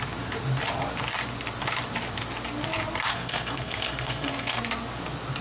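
A plastic Rubik's Cube's layers being twisted by hand: an irregular run of quick clicks and clacks, the loudest a little past two and a half seconds in.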